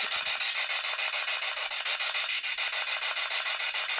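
Handheld spirit box sweeping through radio frequencies: a steady rasping static chopped into rapid pulses, many a second, with no clear words coming through.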